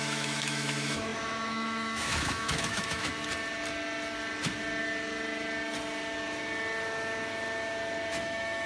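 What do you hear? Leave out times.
Fully automatic horizontal hydraulic baling press for waste cardboard running: a steady mechanical hum with several held tones over a noisy rush, shifting abruptly a few times.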